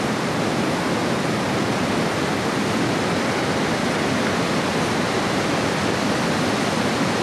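Steady, even rushing of wind through the forest trees.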